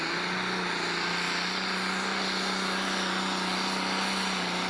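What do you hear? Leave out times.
John Deere Pro Stock pulling tractor's turbocharged diesel engine running flat out as it drags the weight-transfer sled, a loud steady scream.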